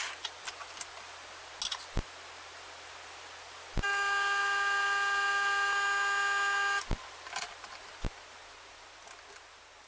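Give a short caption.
Optimum D180x300 mini metal lathe running with a steady high whine while a twist drill bores into a brass workpiece.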